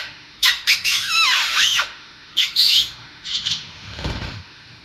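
Small pet parrot giving a few high, warbling chirps and squawks, opening with several sharp clicks.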